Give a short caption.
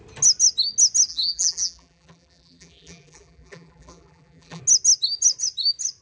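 Cinereous tit singing.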